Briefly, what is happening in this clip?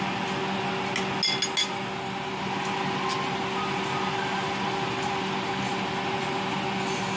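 A steady kitchen machine hum.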